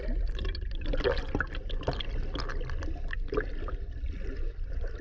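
Water churning and bubbling around a camera held underwater, heard through its housing as a dense, muffled rush with many sharp crackles and pops.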